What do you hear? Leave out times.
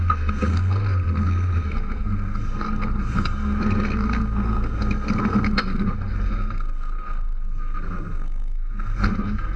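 Rock buggy engine running as the buggy crawls over rocks, heard from inside the open tube-frame cab, with scattered knocks and scrapes.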